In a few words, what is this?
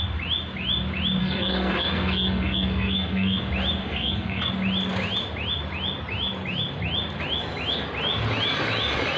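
bird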